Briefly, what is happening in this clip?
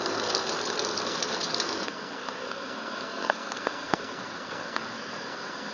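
Heavy rain falling on a city street and pavement, mixed with cars passing on the wet road, the ambience changing abruptly several times.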